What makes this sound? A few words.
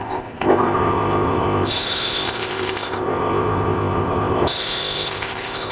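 blade sharpener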